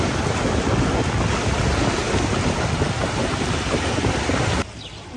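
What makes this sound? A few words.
wind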